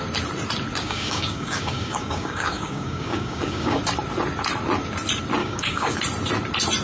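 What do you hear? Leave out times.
Close-up chewing and mouth sounds of someone eating egg macaroni pasta, with scattered clicks of a metal spoon scraping and tapping a plate.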